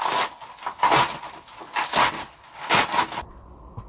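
Dry kindling of sticks and leaves being snapped and crushed by hand beside a campfire, four crackling snaps a little under a second apart, then it cuts off.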